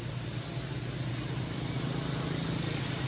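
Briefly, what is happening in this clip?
Steady low rumble of a vehicle engine running, with an even hiss above it.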